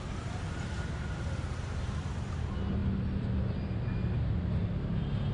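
Busy city street ambience: a steady low traffic rumble that grows slightly louder toward the end.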